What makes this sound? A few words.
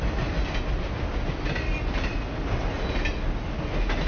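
freight train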